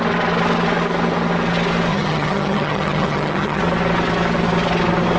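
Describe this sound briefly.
Bell 412EP police helicopter flying low overhead, its four-bladed main rotor and engines running loud and steady.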